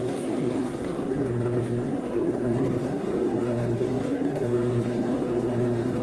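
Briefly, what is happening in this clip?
Clausing 5914 lathe converted to CNC running a test cut.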